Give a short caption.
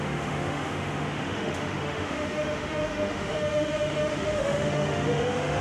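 Madrid Metro electric train pulling out of an underground station: a steady tone.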